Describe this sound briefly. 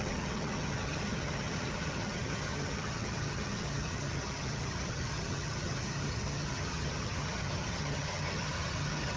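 Suzuki Carry kei truck's engine idling steadily, a continuous low hum.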